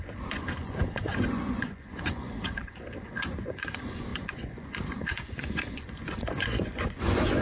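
Plastic wiring-harness connectors and wires clicking and rattling as they are handled and worked into place, with a few sharp clicks spread out and a longer rustle near the end.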